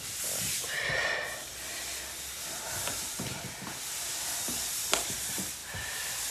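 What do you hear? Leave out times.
Exercise sliders swishing across a hard wooden floor as a person walks a plank on their hands.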